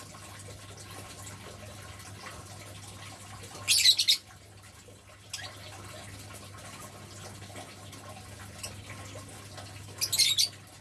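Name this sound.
civet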